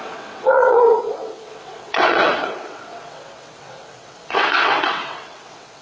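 Gunfire in three bursts about two seconds apart, each a quick cluster of sharp shots with a short echo; the last burst is a rapid string of several shots.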